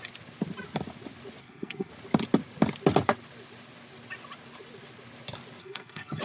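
Hands handling small leather parts and tools on a cutting mat: scattered light taps and clicks, with a quick cluster of sharper clicks about two and a half to three and a half seconds in and single taps near the end.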